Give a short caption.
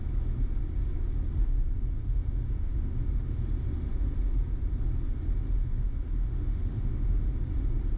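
A car driving along a road: a steady, low rumble of road and engine noise.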